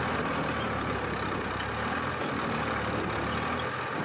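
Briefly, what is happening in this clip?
Massey Ferguson 1035 DI tractor's three-cylinder diesel engine running hard, its loudness rising and falling.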